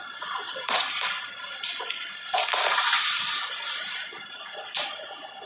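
Low room noise with three sharp clicks, about a half, two and a half and four and a half seconds in, and a few fainter ones between.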